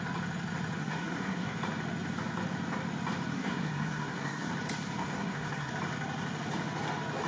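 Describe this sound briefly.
A steady, low mechanical hum like an engine running at idle.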